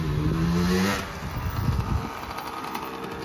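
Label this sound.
dirt bike engine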